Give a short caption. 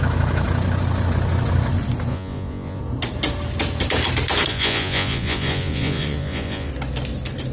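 BÜE 72 level-crossing barriers lowering, their drives giving a steady low hum.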